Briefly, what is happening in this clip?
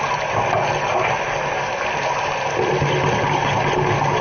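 Kitchen tap running into a stainless steel sink, turned on just as the sound begins, with water splashing and a hand rinsing and rubbing around the drain strainer.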